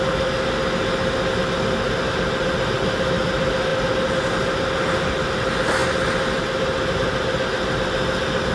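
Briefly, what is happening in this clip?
Excursion ship's engine running at a steady cruise, a constant drone with one held hum and an even wash beneath it.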